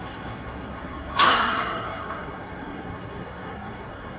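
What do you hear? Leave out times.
A goat's hooves striking a galvanized welded-mesh fence panel as it rears up against it.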